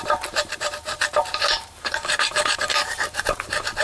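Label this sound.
scraping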